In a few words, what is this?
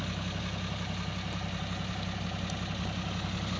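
forklift engine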